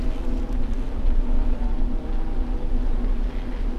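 Loud, steady hum of a large honeybee colony buzzing on its open comb, heard from very close, with a low rumble beneath it.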